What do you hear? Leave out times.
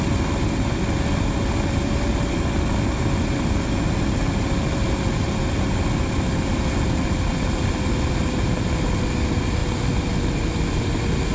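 Steady rush of airflow and jet engine noise from a camera mounted on the outside of a Blue Angels F/A-18 Hornet in formation flight.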